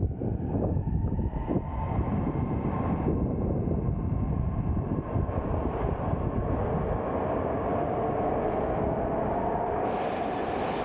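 Metro train running into the station: a steady rumble of wheels on rail, with a motor whine that rises over the second half and a hiss coming in near the end.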